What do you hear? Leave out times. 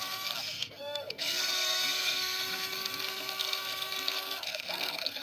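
Small electric gear motors of a toy remote-control excavator whining as its boom and bucket move, with a gritty gear rattle on top.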